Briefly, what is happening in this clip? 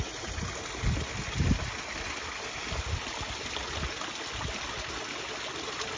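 Small shallow stream trickling and running steadily.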